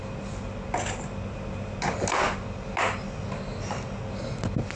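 A ball knocking around the plastic tracks of a three-tier cat track toy as a cat paws at it: a few short scuffing knocks, the loudest about two seconds in, then a quick run of sharp plastic clicks near the end.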